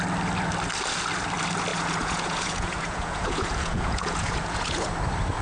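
Hooked fish splashing and thrashing at the surface close to the bank as it is played in, a run of short sharp splashes over a background of moving water. Low wind rumble on the microphone grows in the second half.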